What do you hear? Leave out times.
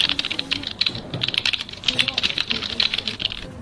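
Fast typing on a computer keyboard: a dense, irregular run of key clicks.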